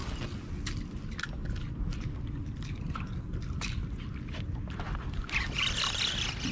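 Water lapping against a kayak hull over a steady low rumble, with scattered small ticks and splashes and a short hiss of water about five seconds in.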